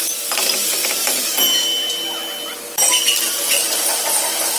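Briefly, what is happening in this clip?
Steel cutter heads and the spindle of a spindle moulder being handled by hand, giving a few sharp metal clinks and knocks over a steady background hum.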